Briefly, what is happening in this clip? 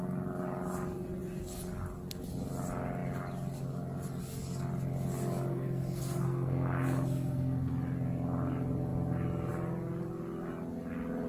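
A steady engine drone.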